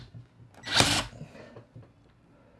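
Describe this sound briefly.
Ryobi 18V RSD18 cordless screwdriver run in three short bursts, trying to drive a large PZ3 screw, already sunk to its head in a log, further into the wood.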